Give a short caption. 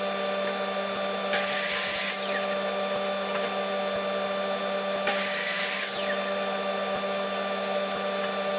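A dust extractor runs with a steady hum while the miter saw makes three short cuts, each a brief rise and fall of motor whine.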